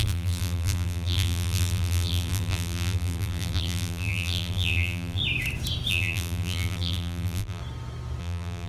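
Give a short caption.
Birds chirping in short, repeated calls over a steady low hum.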